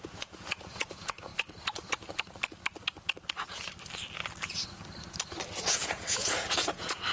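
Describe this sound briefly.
Wet chewing and lip-smacking of a person eating roasted chicken with the hands, a rapid run of sharp clicks.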